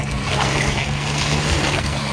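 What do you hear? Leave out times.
Small boat moving on a lake: water splashing and lapping against the hull in uneven surges, over a steady low motor hum.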